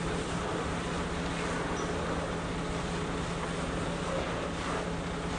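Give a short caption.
Steady rumble of fire engines' engines and pumps running, with a constant low hum, under the rushing noise of a large building fire.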